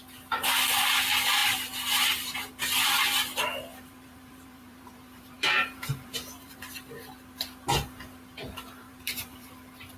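Hand rummaging through folded paper raffle tickets in a stainless steel pot, a rustling shuffle lasting about three seconds. Then a sharp knock, a second knock and small paper clicks as a ticket is drawn and unfolded.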